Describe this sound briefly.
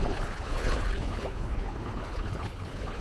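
Beach ambience: small waves washing on the sand.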